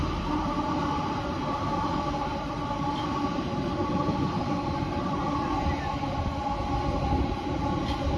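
Class 710 (Bombardier Aventra) electric multiple unit running past and away along the line: a steady rumble of wheels on rail with a held whine of several steady tones.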